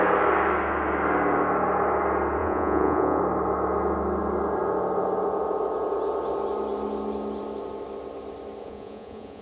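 A gong ringing with a dense shimmer of sustained overtones, dying away steadily over the second half. A deep low hum under it drops out about four and a half seconds in.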